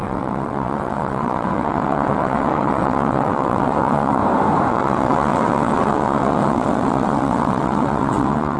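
Street traffic: a vehicle going by, its steady rumble swelling through the middle and fading near the end.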